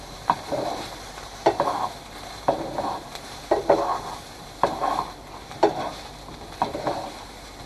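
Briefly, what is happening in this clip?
Vegetables and Quorn pieces frying with a little oil in a JML Copper Stone frying pan, stirred and turned with tongs.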